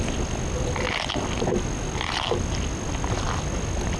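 A tortoise biting into a whole raw cucumber: three crisp crunching bites about a second apart.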